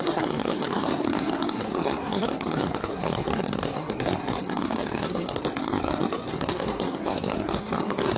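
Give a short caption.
Fireworks display.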